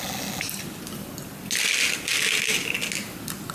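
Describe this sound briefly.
Capsules rattling in a supplement bottle as it is handled and opened.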